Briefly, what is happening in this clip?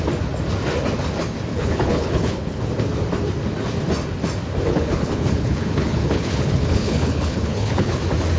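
Freight train rolling slowly over jointed track.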